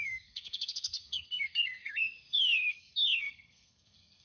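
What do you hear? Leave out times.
Olive-winged bulbul (kapas tembak) singing.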